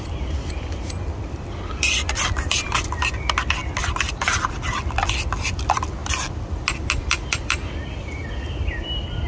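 A spoon stirring instant peach tea granules into hot water in a metal camping mug, scraping and clinking against the sides. It ends with five sharp clinks in quick succession.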